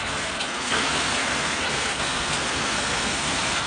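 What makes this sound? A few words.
rain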